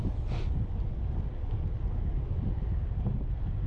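Wind buffeting the microphone of a camera on a moving bicycle: a steady low rumble, with a brief hiss about half a second in.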